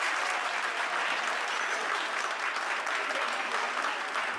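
An audience of schoolchildren and adults applauding, many hands clapping at once.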